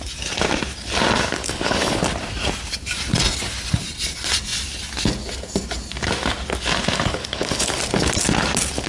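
Hardened baking soda reforms, left to dry for over a week, crunching and crumbling as they are squeezed and crushed by hand. The crunch comes in irregular crackles with a few sharp cracks, the loudest near the end.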